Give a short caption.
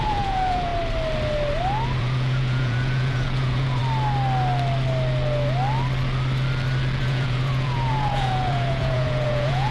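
Fire truck siren wailing, heard from inside the cab.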